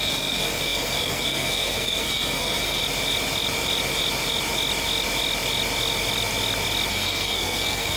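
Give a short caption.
Insects chirping: one pulses in a fast, even rhythm over another's steady, higher-pitched trill.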